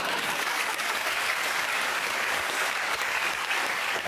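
Studio audience applauding steadily after a line of freestyle rap, with a voice briefly calling out near the end.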